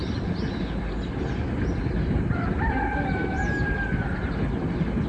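Outdoor birdsong over a steady low background rumble: small birds chirping throughout, and a little past two seconds in, one long drawn-out call lasting nearly two seconds.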